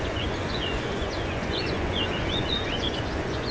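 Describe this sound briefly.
Birds chirping in short, quick, high twitters, scattered all through, over a steady rushing background noise.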